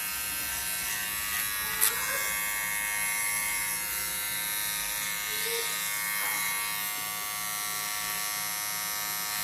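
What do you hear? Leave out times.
Cordless T-blade hair trimmer running with a steady electric buzz as it outlines the hairline at the nape and around the ear.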